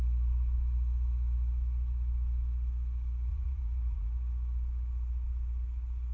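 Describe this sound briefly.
Massey Ferguson tractor engine running steadily while it pulls a rotary cutter mowing the field, heard as a low, continuous drone through a trail camera's microphone.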